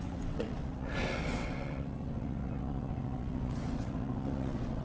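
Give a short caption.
A steady low motor hum, slowly growing louder.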